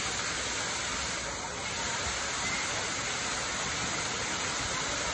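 Water falling in a continuous curtain from an overhead splash-pad fountain onto a shallow pool: a steady rushing splash.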